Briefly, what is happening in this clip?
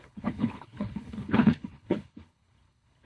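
A small baung catfish being handled and taken off the hook in a wooden boat.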